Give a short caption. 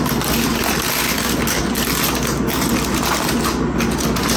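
Aluminium foil crinkling and crackling as it is pulled open by hand, in a quick irregular run of sharp crackles.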